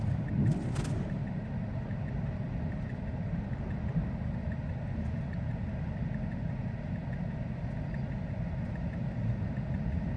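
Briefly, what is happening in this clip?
Low, steady rumble of road traffic heard from inside a stopped car's cabin.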